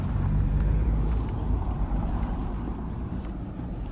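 Leaves and stems rustling and brushing as someone pushes on foot through dense brush, with a few light snaps, over a steady low rumble on the microphone.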